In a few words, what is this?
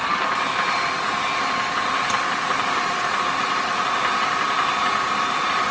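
milling machine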